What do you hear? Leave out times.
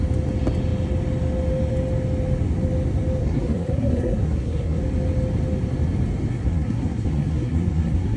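Steady cabin noise of an airplane on its landing approach, heard from inside the cabin: a constant, low-heavy rumble of engines and airflow.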